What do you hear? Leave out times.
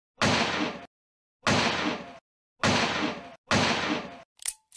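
Revolver gunshots dubbed onto the film.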